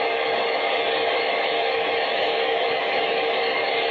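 Steady whirring diesel-locomotive running sound, hissy with faint steady tones, played through a small onboard speaker of an MTH HO-scale diesel locomotive's sound system.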